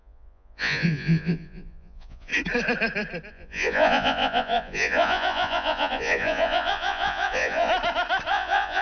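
Several men laughing together. It starts with a short chuckle about half a second in, then swells about two seconds in into sustained, overlapping laughter that carries on to the end.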